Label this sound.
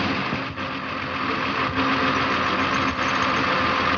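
car engine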